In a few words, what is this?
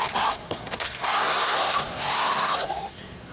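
pressure washer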